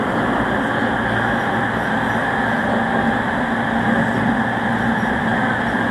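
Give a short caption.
JR East 209 series 500 commuter train, heard from on board its motor car with GTO-VVVF traction equipment, running at a steady speed. An even rumble of wheels on rail and running gear, with faint steady tones and no rising or falling motor whine.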